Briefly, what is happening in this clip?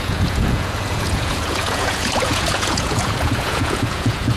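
Outdoor background sound of water washing against rocks over a steady low engine hum.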